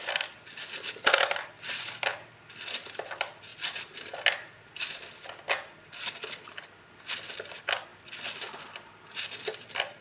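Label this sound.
fortune sticks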